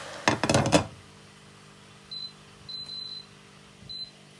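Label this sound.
pot lid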